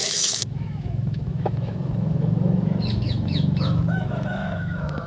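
A rooster crowing once, a held call that falls away at the end, after a few quick bird chirps. At the very start a loud sizzle from the wok cuts off abruptly.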